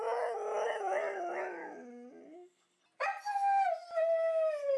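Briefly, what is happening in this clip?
A Siberian husky howling and 'singing' in about seven long, wavering calls with short breaks between them, most sliding down in pitch as they end.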